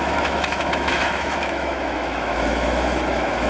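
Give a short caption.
Caterpillar D8 crawler dozer's diesel engine running hard as the blade drives into an old Chevy pickup.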